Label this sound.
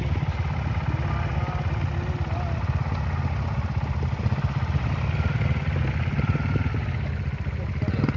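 motorcycle engine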